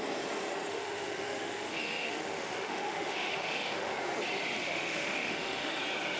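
1/16 scale RC model tanks driving: a steady mechanical clatter of plastic or metal tracks with a whine from the electric gear motors that comes in about one and a half seconds in.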